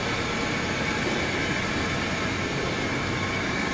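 Roll heat transfer machine running: a steady mechanical rushing hum with a faint high whine held throughout.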